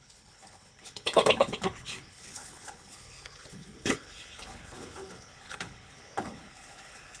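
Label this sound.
goat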